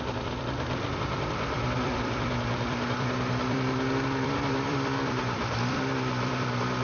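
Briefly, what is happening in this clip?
Snowmobile engine running under way.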